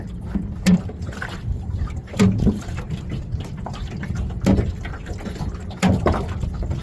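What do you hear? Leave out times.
Small waves lapping and slapping against the hull of a small open boat.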